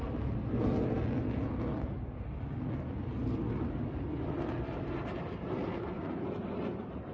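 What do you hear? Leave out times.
Military jet flying overhead.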